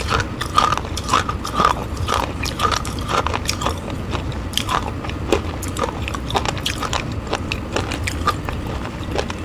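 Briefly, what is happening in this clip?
Slate pencil being bitten and chewed right at the microphone.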